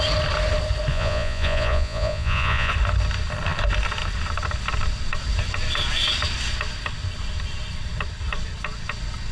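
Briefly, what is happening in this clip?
Motorcycle riding noise picked up by a camera mounted on the bike: steady engine and wind rumble, with scattered small knocks and clicks throughout.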